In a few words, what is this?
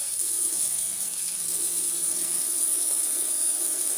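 kitchen tap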